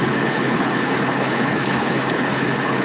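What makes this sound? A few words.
background hum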